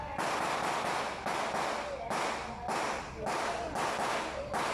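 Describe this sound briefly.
Strings of firecrackers going off: rapid, uneven sharp cracks that run on without a break, over a background of crowd voices.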